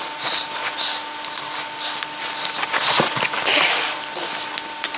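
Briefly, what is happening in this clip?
Small sharp metal clicks and scrapes of a thin tool tip working at the spring bar of a stainless mesh watch strap.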